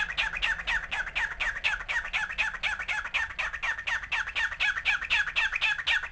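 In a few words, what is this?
cockatiel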